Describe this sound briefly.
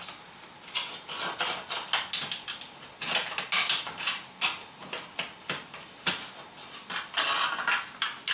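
Pliers gripping and bending the cut flap of a thin ribbed tin can: sharp metallic clicks and crinkling of the sheet metal.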